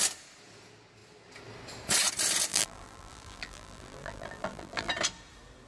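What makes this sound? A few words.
air blow gun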